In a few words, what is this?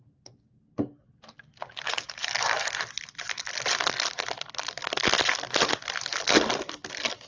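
card pack wrapper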